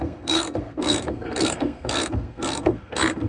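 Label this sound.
ratchet wrench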